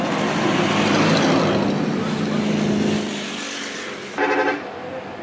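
A heavy truck passing close by, engine running with steady tyre noise, which drops away suddenly about two and a half seconds in; then a short single blast of a vehicle horn from the road.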